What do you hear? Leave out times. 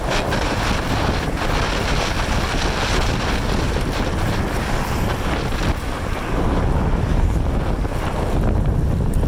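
Loud, steady wind rush buffeting the microphone of a handheld camera on a bicycle descending a hill at speed.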